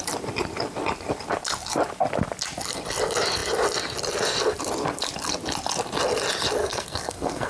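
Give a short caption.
Close-miked eating: crunchy bites and chewing with wet clicks and crackles, uneven and continuous.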